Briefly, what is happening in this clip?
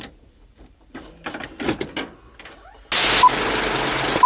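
A VHS cassette pushed into a VCR: clicks and clunks of the tape and loading mechanism.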